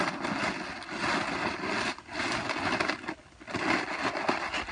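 Helium rushing out of the neck of a foil party balloon as it is inhaled from and squeezed, a steady hissing rush with the crinkle of the crumpling balloon. It breaks off briefly twice, about two seconds in and again at about three and a half seconds.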